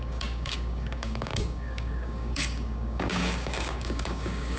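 Scattered light clicks and taps of hands handling small sticker sheets, backing paper and plastic packaging on a wooden table, with a longer rustle about three seconds in.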